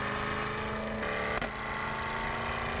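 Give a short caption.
C8 Corvette Stingray's naturally aspirated 6.2-litre V8 running under way, heard from the cabin of the convertible.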